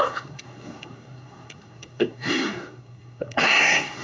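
A few sharp clicks, the loudest just after the start. About three and a half seconds in comes a short, loud burst of a person's voice without words.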